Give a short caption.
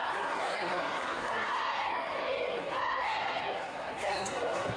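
A basketball being dribbled on a gym court amid many overlapping crowd voices and shouts, echoing in a large gymnasium.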